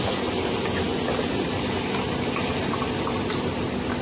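Hot oil with cumin and ginger-garlic paste sizzling steadily in a frying pan as wet onion paste is spooned in, with a few light clicks of a steel spoon against the bowl and pan.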